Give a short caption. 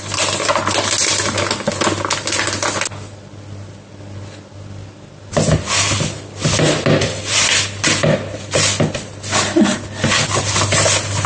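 Rubber spatula scraping and knocking against a mixing bowl as it works stiff biscuit dough, in quick irregular clattering strokes.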